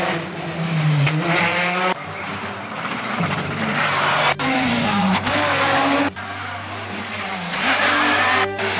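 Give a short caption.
Rally car engines revving hard and dropping in pitch between gear changes as the cars come up a tarmac stage. The engine note changes abruptly several times as one car's sound is cut to the next.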